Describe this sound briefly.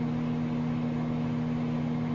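Microwave oven running: a steady, unchanging hum.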